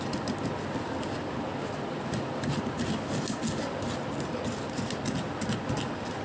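Hands kneading a salt-and-toothpaste dough close to the microphone: soft squishing with many small, irregular clicks and crackles over a steady background hiss.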